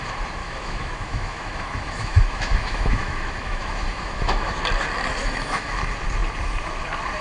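Indoor ice hockey rink ambience: a steady hum with a few sharp knocks from play on the ice, and faint distant voices.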